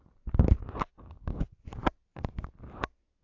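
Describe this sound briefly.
Needles of plastic syringes poking and scratching the foam windscreens of a Tascam DR-40X recorder's microphones: a long, irregular run of short scratches and taps, each with a dull thump.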